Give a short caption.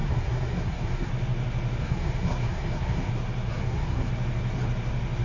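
Steady low machine hum, unchanging throughout.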